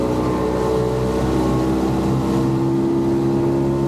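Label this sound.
motorboat engine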